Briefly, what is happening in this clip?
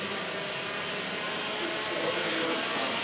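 Large Tesla coil switched on for a demonstration.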